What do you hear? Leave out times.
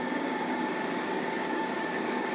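Trains at a station: a steady hum with several fixed tones from a standing train.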